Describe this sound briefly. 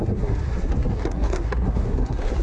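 Wind buffeting the microphone of a camera riding along in a cyclocross race: a steady low rumble of rushing air, broken by frequent small rattles and knocks.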